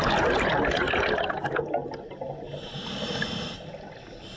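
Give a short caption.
A scuba diver breathing underwater through a regulator.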